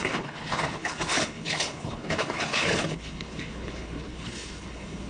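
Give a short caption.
Household items being handled and put away: rustling along with the clatter and knocks of bottles, containers and tins set on cupboard shelves, in irregular bursts with quieter gaps.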